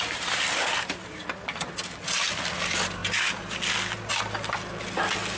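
Shovels and hoes scraping and knocking at volcanic ash and mud on an asphalt road, faint and in irregular strokes, over a faint low hum.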